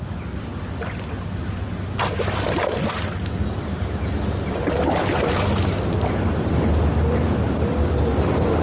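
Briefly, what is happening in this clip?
A hooked rainbow trout splashing and thrashing at the water's surface as it fights the line.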